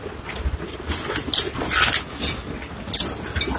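Close, quiet eating sounds: a soft pulled pork sandwich being torn apart by hand, with crackly tearing and wet chewing clicks. They come in two short clusters, about a second in and about three seconds in.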